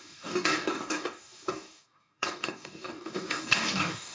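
Metal clinking and scraping of a pressure cooker lid being handled and settled on the cooker, in two bursts of clatter with a brief break between them. The lid's gasket ring and whistle have been removed so the cooker can be used as an oven.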